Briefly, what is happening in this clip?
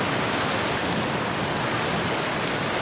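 A steady, even hiss of background noise with no distinct events in it.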